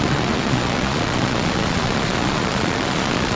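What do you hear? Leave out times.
Ocean surf washing onto a beach, a steady rushing that swells gently a couple of times and eases again.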